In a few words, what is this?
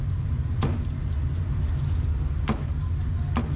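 cleaver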